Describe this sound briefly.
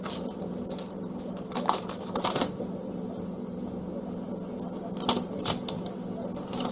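Folded paper leaflets being unfolded and handled: crisp, irregular rustling and crackling of paper, over a steady low hum.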